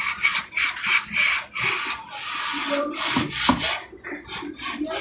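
Aerosol carburettor cleaner sprayed through its red straw into a motorcycle's intake/injector holder, in a rapid series of short hissing spurts, about four a second, that turn into one steady spray near the end.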